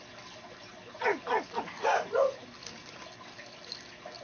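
A house dog barking at someone at the door: about five short barks in two quick bursts, starting about a second in.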